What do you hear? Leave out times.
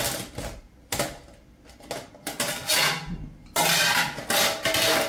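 Dishes and kitchenware clinking and knocking together as they are handled, in a run of separate knocks and ringing clinks.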